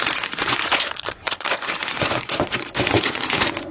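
Clear plastic packaging bag crinkling as hands rummage in it and pull items out, a dense run of crackles with a few sharper ones in the second half.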